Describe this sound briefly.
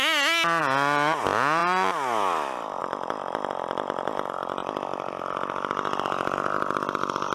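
Two-stroke gas chainsaw cutting through a tree trunk, the engine revving with its pitch rising and falling.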